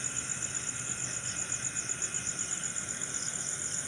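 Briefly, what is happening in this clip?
Chorus of night insects such as crickets chirping steadily in high, rapid pulses, starting a moment in, with fainter lower-pitched trilling beneath.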